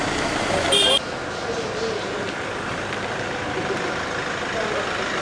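Car driving slowly past with a steady engine and street noise. About a second in comes a short, loud, high-pitched blast that cuts off suddenly.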